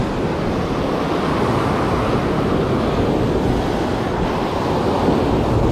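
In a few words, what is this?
ocean surf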